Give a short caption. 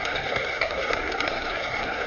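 Underwater ambience heard below the surface: a steady watery hiss with many scattered sharp clicks.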